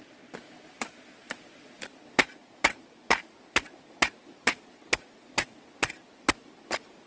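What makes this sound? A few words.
digging tool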